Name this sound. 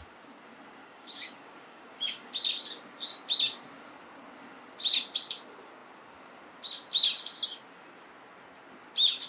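bird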